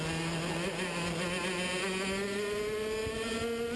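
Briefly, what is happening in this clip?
Racing kart engine heard from on board.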